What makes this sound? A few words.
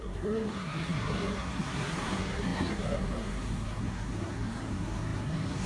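vehicle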